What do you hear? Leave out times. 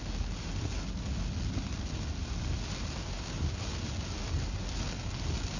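Heavy rain falling on a moving car, heard from inside the cabin as a steady hiss over a low rumble of tyres on the wet road.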